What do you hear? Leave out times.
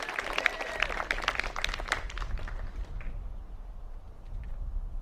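A short round of audience applause.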